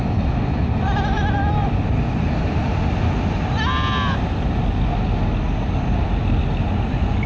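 A goat bleating twice in short, wavering calls, about a second in and again near the middle, over a steady low rumble.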